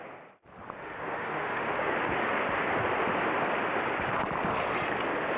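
Steady wash of sea surf against the rocks mixed with wind on the microphone; the sound fades out and back in about half a second in, and there is a single sharp click near the end.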